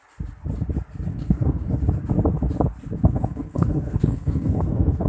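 Loud, irregular low rumbling noise buffeting the microphone, starting suddenly about half a second in and continuing with crackly fluctuations.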